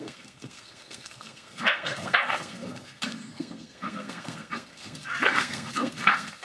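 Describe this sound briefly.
Seven-week-old Australian Shepherd puppies barking in play.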